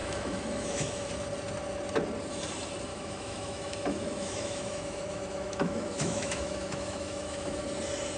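Freeport SGS-1632AHD surface grinder running under its automatic cycle: a steady hum with a sharp knock and a swish about every two seconds.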